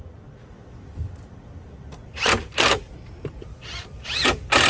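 Cordless drill run in about five short bursts in the second half, driving screws into a wooden table frame, its motor spinning up and down with each burst.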